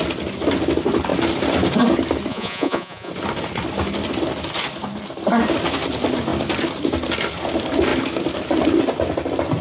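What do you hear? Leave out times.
Several white domestic ducks feeding together from a pan, a steady clatter of bills dabbling in the feed, with a few short quacks now and then.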